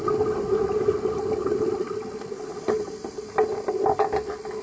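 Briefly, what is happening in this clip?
Underwater sound picked up through a camera housing while scuba diving.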